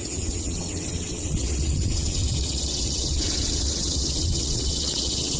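Wind buffeting the microphone in gusts, with a steady high hiss over it.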